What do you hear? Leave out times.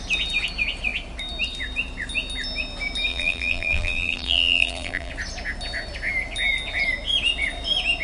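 Birdsong: many birds chirping and warbling in quick, rapid phrases that come in bouts with short lulls between them, over wind chimes ringing with sustained high notes.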